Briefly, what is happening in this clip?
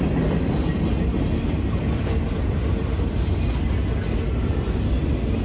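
Freight cars rolling past close by: a steady, loud rumble of steel wheels on rail.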